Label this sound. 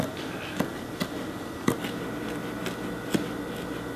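foam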